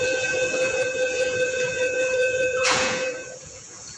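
Hong Kong MTR door-closing warning tone: a steady, loud tone held for about three and a half seconds. The train and platform screen doors bang shut about three seconds in, near the end of the tone.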